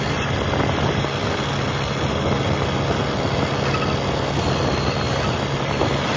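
Steady engine hum under loud, even wind and road noise from a vehicle moving along a road.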